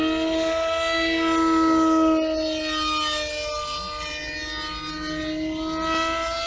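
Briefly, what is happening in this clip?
Electric brushless motor and propeller of an RC model plane droning at a steady part throttle as it flies high overhead.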